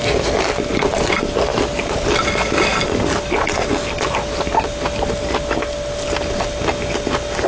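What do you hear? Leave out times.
Close-miked biting into and chewing a toasted jalapeño cheddar bagel BLT sandwich: crunchy bites and small wet chewing clicks.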